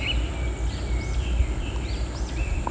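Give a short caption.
Wild birds chirping in short, scattered bursts over a steady high insect drone, with a constant low rumble underneath.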